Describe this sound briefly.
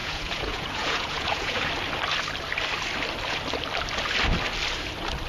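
A kayak paddle blade slapping and splashing on the water in repeated bracing strokes beside the kayak.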